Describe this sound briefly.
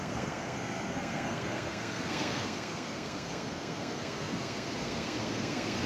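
Ocean surf breaking and washing up a sandy beach in repeated surges.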